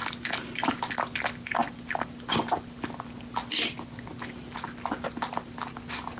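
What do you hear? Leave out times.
Two-month-old Jack Russell terrier puppy eating, chewing and crunching her food in quick small clicks.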